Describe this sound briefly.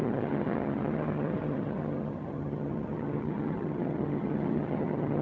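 Ocean surf breaking and washing up a sandy beach: a steady, continuous wash of waves, with wind on the microphone.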